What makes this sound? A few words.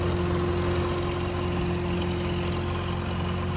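tractor engine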